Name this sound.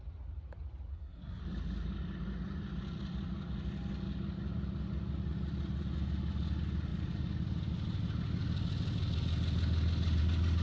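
diesel locomotive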